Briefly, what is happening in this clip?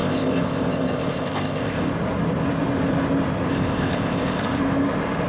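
Distant diesel locomotives hauling a passenger train, a steady low drone across the water.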